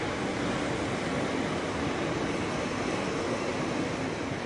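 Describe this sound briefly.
South Western Railway electric multiple-unit train running past close by: a steady rumble of wheels on rail.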